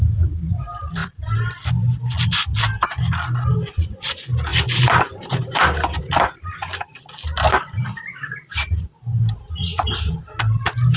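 Wood chisel worked by hand in a drilled-out mortise, paring and prying chips loose: irregular scraping, clicking and cracking of wood, with two sharper cracks about five and six seconds in.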